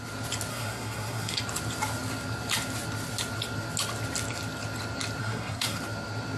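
Close-miked chewing and wet mouth smacks of a person eating boiled shrimp, with scattered sharp clicks a few times a second over a steady low hum.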